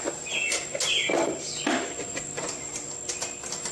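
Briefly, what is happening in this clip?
Irregular clicks and knocks of a Lawn-Boy mower's plastic air filter housing and cover being fitted back over the paper filter, with birds chirping faintly.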